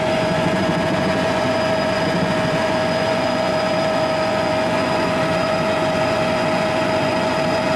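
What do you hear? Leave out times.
Steady engine and rotor noise heard from on board a helicopter in flight: an even rushing hum with a constant high whine that does not change.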